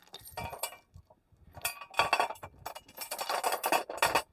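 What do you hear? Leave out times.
Steel bolts, nuts and washers for a disc plough's hubs clinking and rattling as they are shaken out of a bag onto a metal plate.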